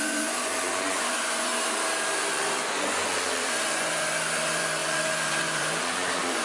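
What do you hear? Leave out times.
Shark NV680 Powered Lift-Away upright vacuum cleaner running on carpet: a steady rushing of suction over a motor hum that wavers up and down in pitch as it is worked across the floor.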